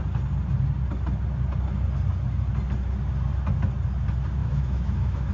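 Open passenger carriage of a 12-inch gauge miniature railway running along the track: a steady low rumble of wheels on rail, with scattered light clicks.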